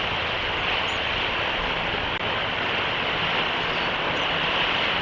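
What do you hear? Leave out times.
Steady outdoor background noise, like an open-air hiss, with faint, short, high chirps scattered throughout.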